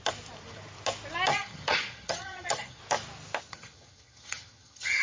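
Repeated knocks of a metal hand tool striking old wooden planks, about two a second, some with a short ringing tone; the blows thin out after about three and a half seconds.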